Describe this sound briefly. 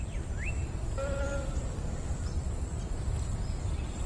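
Outdoor ambience: small birds chirping in short quick sweeping notes over a low steady rumble and a thin steady high whine.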